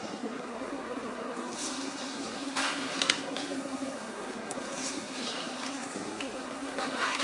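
Onion bhajis shallow-frying in hot oil: a steady sizzle under a low steady hum. A metal fish slice scrapes across a baking tray twice, briefly about two and a half seconds in and again near the end.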